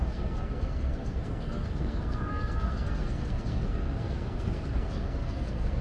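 Pedestrian street ambience: a steady low rumble with scattered footsteps and small clicks, and a brief faint tone about two and a half seconds in.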